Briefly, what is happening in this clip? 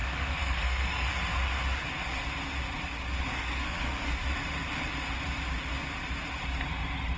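Kawasaki KLR 650 single-cylinder dual-sport motorcycle riding at a steady road speed: the engine and tyres run under a heavy, low rush of wind noise on the bike-mounted microphone.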